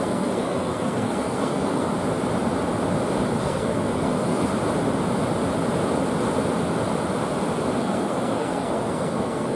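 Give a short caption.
Sea surf: waves breaking and washing in, a steady rushing that barely varies.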